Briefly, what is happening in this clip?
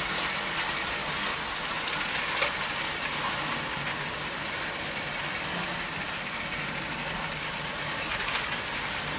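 About 100-year-old Lionel prewar toy trains, a #33 Standard Gauge and a #150 O-gauge engine, running around tinplate track: steady running noise of their electric motors and metal wheels on the rails.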